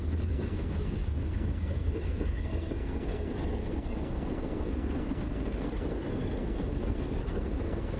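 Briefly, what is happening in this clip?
A freight train of covered hoppers and tank cars rolls past, with steel wheels running on the rails in a loud, steady rumble.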